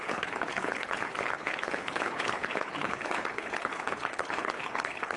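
Audience applauding steadily, many pairs of hands clapping at once.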